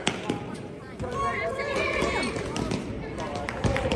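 Basketball being dribbled on an indoor gym court, with sharp bounces heard over the voices of players and spectators.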